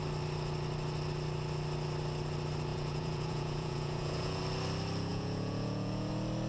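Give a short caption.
Aprilia Tuono V4 1100 RR's V4 engine heard from the saddle while riding.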